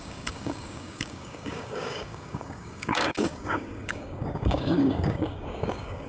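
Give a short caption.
Close-up eating sounds.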